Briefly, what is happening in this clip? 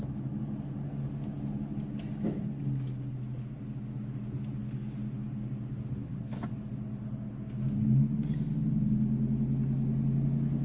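Car engine and road noise heard from inside the cabin while driving.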